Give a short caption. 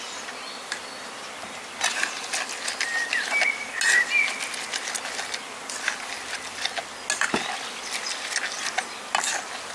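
Outdoor rural ambience: birds calling with short gliding calls.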